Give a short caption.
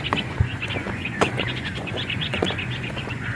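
Birds chirping and chattering in a dense, steady chorus of rapid high calls, with a few sharp clicks.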